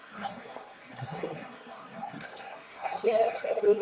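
A computer mouse clicking several times, some clicks in quick pairs, as the image viewer is advanced; a faint voice is heard under it near the end.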